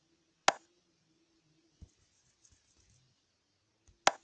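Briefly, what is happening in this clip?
Taps on a tablet's touchscreen while drawing in a painting app.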